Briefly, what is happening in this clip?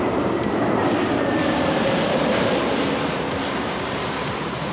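Jet airliner's engines passing close by.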